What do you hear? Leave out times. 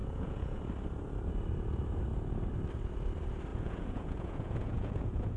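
Motorcycle engine running steadily as the bike is ridden slowly over a rough gravel track.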